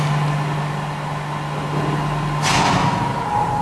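Old Kone traction elevator running in its shaft with a steady low hum that stops about two-thirds of the way in with a loud clunk as the car halts at the landing.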